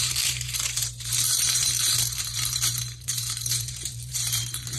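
Bunches of metal ball chains and sublimation dog tags jingling and clinking as they are handled and shaken, in many small irregular clicks.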